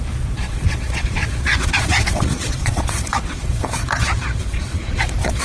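A Boston terrier panting hard in quick, irregular breaths.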